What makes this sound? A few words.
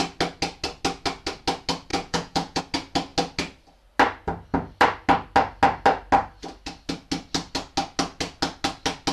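mould tapping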